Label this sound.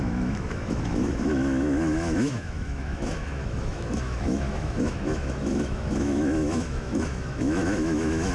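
dirt bike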